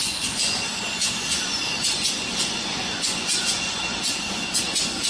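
Tissue-paper rewinding machine running: a steady mechanical hum with sharp clicks about three times a second, irregularly spaced, and a faint constant high tone.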